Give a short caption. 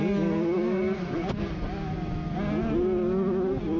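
Jawa 50 single-cylinder two-stroke engines revving hard, their pitch dropping and climbing again several times with throttle and gear changes.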